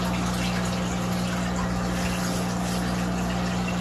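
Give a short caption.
Steady low hum over quiet room noise.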